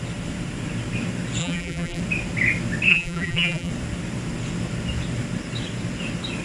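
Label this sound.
bird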